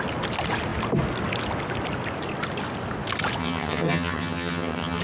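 Wooden paddle strokes on a small outrigger canoe: a steady wash of water, with two sharp knocks about half a second in and about three and a half seconds in.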